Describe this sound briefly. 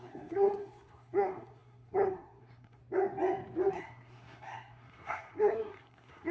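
A dog barking repeatedly in play: about a dozen short barks, some single and some in quick runs of two or three.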